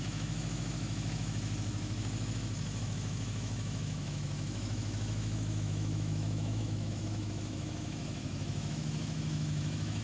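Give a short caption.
Honda CB750 Four K6's air-cooled inline four running at a steady idle through its original four-into-four exhaust.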